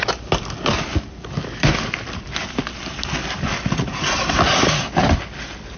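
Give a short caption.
A taped cardboard shipping box being opened by hand: irregular rustling and scraping of cardboard and tape, with scattered sharp knocks and clicks.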